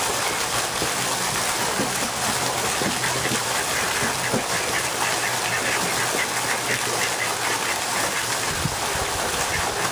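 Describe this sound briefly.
Ducks quacking over the steady splashing of a pond fountain.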